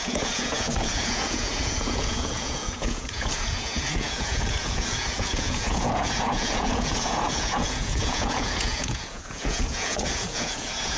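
Mountain bike riding fast down a dirt singletrack: tyre noise on loose dirt and leaves, with frequent knocks and rattles from the bike over bumps, and a low rumble of wind buffeting the microphone.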